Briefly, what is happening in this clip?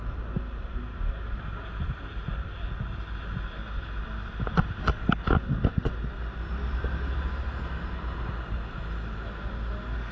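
City street ambience: a steady traffic hum with a low rumble.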